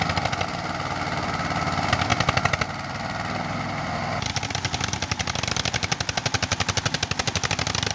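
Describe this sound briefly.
Small diesel tractor engines running under load with a fast, heavy clatter while pulling a trolley loaded with sugarcane.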